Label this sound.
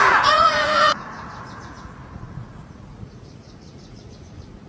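scream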